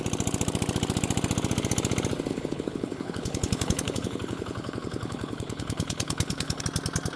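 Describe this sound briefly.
Single-cylinder Kubota RT140 diesel engine of a home-built plough tractor running under load while it churns through wet paddy mud with a disc plough.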